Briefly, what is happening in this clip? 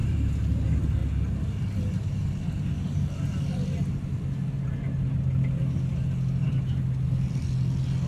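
Engine and road noise of a moving vehicle heard from inside it: a steady low drone whose pitch steps up and down a few times as the engine speed changes.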